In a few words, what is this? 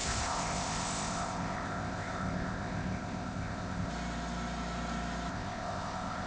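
compressed air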